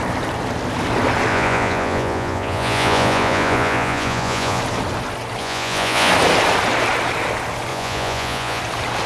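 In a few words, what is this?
waves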